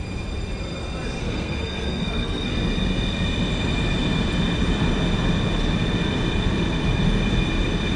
Arrivals and departures of tramcars in the Tramtunnel.
Recorded as part of The Hague Sound City for State-X/Newforms 2010.
The Hague, The Netherlands, 19 November 2010